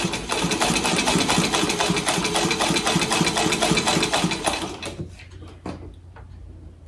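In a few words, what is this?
sewing machine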